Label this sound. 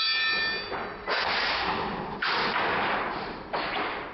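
airsoft gun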